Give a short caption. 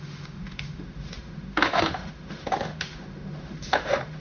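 Irregular hard clicks and knocks of an e-bike's battery pack being handled and fitted into the frame's down tube.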